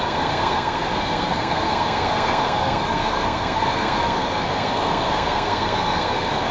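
Fast, shallow river riffle rushing loudly and steadily close to the microphone.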